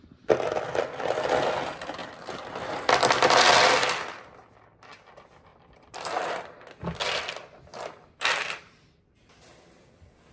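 Dry food pouring and rattling into a storage bin: one long pour of about four seconds, then three short pours.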